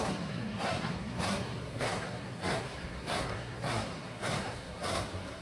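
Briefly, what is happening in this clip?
Reading & Northern 2102, a 4-8-4 steam locomotive, chuffing under steam.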